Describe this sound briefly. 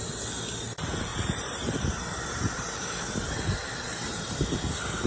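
Garden hose spray nozzle running, water hissing onto a dog's wet coat and the concrete.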